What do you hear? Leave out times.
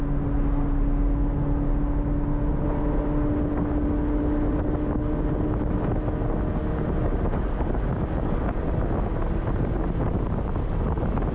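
Ferrari SF90 Spider's twin-turbo V8 heard from inside the cockpit on track.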